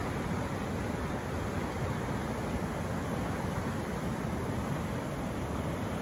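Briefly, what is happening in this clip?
Flood-swollen mountain river rushing loudly and steadily through whitewater rapids, running high after heavy storms.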